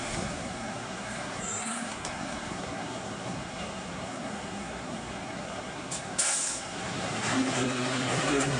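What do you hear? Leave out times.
Mack LEU garbage truck with a McNeilus Contender body and Curotto Can arm running at the curb.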